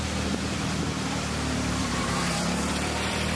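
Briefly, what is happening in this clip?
Classic Fiat 500's small air-cooled two-cylinder engine running as the car drives past, its pitch shifting a little as it moves off.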